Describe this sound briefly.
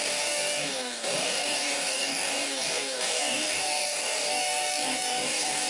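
A small engine, likely a chainsaw, revving up and down over and over.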